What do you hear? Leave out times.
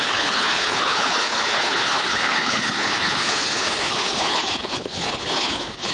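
A freight train of container and tank-container wagons passing close at speed.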